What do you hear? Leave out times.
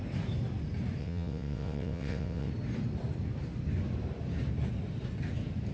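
Goods train rolling past: the steady rumble of freight wagons' wheels on the rails, with a few faint clicks.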